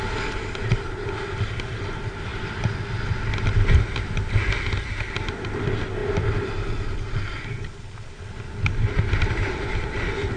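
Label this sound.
wind noise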